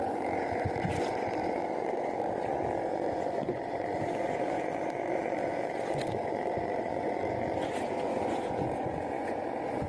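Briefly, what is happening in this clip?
Small outboard engine of a fishing boat running steadily, with a few scattered faint clicks over it.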